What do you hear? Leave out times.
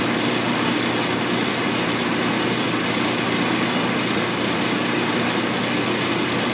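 Steady mechanical hum over a constant hiss, unchanging throughout.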